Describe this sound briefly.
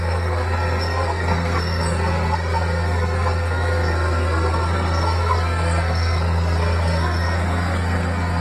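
Komatsu crawler bulldozer's diesel engine running steadily under load as the blade pushes a pile of earth, with scattered clanking from its steel tracks.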